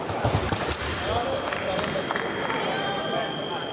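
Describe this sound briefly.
Fencers' shoes squeaking on the piste in a large sports hall.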